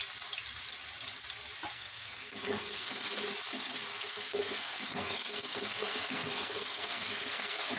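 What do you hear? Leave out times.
Diced potatoes and carrots frying in hot oil in a nonstick frying pan.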